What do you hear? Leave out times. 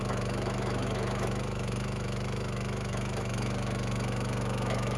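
Small gas engine of a DirtyHand Tools hydraulic log splitter running steadily.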